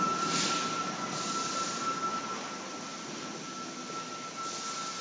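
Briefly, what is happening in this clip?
R62A subway train pulling into the station.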